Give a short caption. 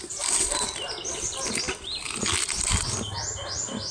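Scattered crackles and crunches of a calf feeding at close range.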